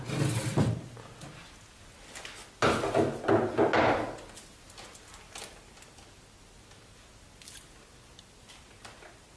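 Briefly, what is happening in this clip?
Handling noises from a watch presentation box and its padded watch pillow as the watch is taken out.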